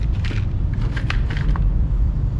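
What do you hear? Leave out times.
Hand trowel scooping and tipping loose potting soil mixed with rice hulls into a plant pot: irregular gritty crunches and scrapes.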